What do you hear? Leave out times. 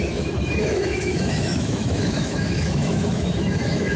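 Freight cars of a CSX manifest train rolling past close by: a steady rumble of steel wheels on the rails, with high-pitched wheel squeal ringing over it throughout.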